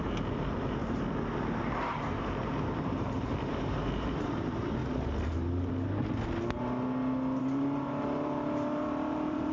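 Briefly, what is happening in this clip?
Steady road and wind noise inside a moving car's cabin.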